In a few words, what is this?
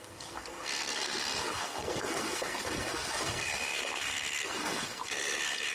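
electrofishing device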